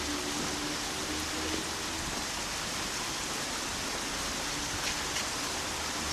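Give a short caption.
Steady rushing of river water spilling over a low weir in a narrow concrete channel.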